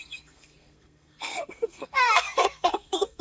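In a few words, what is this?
laughter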